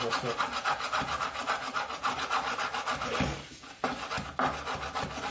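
Knife rapidly slicing a cucumber on a wooden chopping board, a quick run of short chopping strokes several times a second with the blade tapping the board. The strokes pause briefly about three and a half seconds in, then resume with one sharper knock.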